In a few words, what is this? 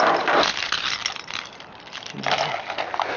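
keys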